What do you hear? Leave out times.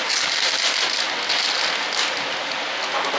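Clear plastic vacuum-bag film crinkling and rustling as it is handled and smoothed over the parts, with irregular crackles throughout.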